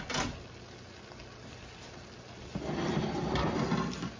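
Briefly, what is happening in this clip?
Kitchen handling noises.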